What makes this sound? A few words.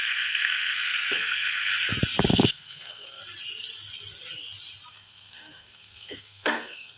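frying garlic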